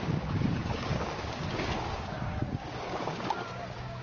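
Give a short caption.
A jet ski's engine running close by.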